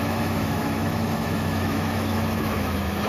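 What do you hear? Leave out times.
Komatsu PC150-5 excavator's diesel engine running steadily while it works.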